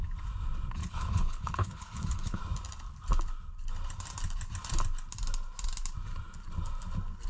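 Footsteps on a muddy track with load-bearing webbing and kit knocking and rustling close to a body-worn action camera: an irregular string of thuds and clicks over a low rumble of movement.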